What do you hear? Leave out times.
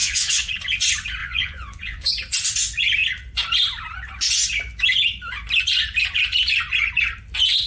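A flock of budgerigars chattering as they feed.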